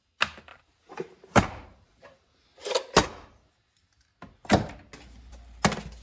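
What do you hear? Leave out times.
Tools and plastic cases set down one at a time on a workbench padded with shop towels.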